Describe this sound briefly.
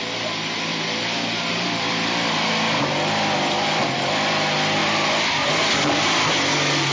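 Off-road Jeep engines running under load on a steep dirt hill climb.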